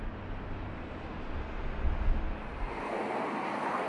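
Wind buffeting the microphone over the low rumble of a large jet airliner's engines. About three seconds in, the gusty low rumble stops and a steady, even rushing jet noise carries on.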